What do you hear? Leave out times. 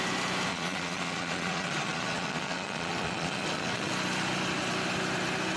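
Massey Ferguson 2635 tractor's diesel engine running steadily under load, driving a rear-mounted rotary tiller working the soil.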